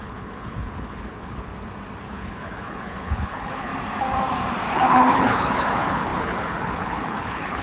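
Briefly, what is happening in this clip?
Road traffic: about four vehicles pass one after another, each swelling and fading away.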